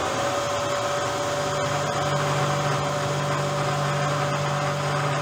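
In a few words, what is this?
milling machine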